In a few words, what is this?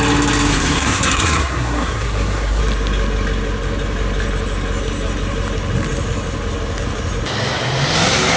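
car engine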